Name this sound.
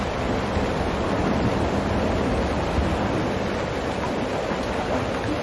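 wind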